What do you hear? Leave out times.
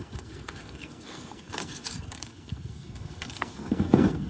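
Asian elephant foraging for cucumbers among the grass beside a metal food wagon: scattered knocks and scrapes.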